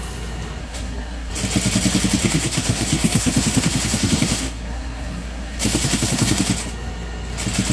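Juki industrial sewing machine stitching a basting seam in three runs: a long run of about three seconds, then two short ones. Each run is a fast, even rhythm of needle strokes, with a low steady hum underneath.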